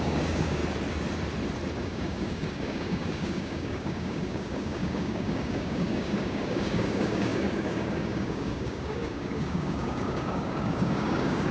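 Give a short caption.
Freight train cars rolling past: a steady rumble of steel wheels on rail with scattered clicks over the rail joints, swelling and easing as the cars go by.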